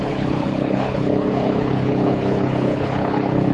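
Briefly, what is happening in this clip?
Helicopter flying low overhead.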